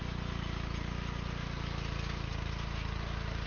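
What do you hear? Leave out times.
Troy-Bilt Pony rear-tine tiller's 5 hp Briggs & Stratton single-cylinder engine running steadily under load as the tines churn soil. It keeps running on its own now that the clogged carburetor main jet has been cleaned out.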